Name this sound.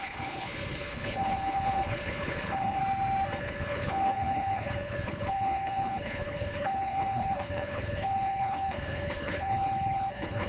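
crossing alarm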